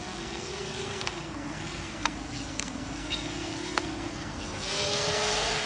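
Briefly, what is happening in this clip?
Walkera F210 racing quadcopter's four brushless motors and propellers whining in flight, the pitch constantly rising and falling with the throttle.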